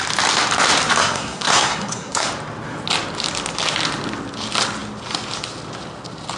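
Florist's wrapping sheet around a bouquet crinkling and crackling as it is gathered and handled, in irregular rustles with the loudest crackle about one and a half seconds in, growing softer toward the end.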